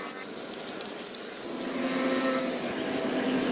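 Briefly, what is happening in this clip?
Meat cooking in a small pot of liquid over a wood fire, sizzling and bubbling steadily, with scattered clicks of metal tongs against the pot.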